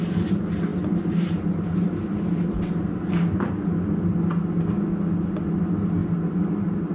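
A steady low hum with a few light clicks and taps of a utensil against the cutting board and plate while empanadas are filled by hand.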